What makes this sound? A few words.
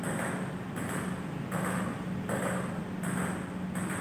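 table tennis ball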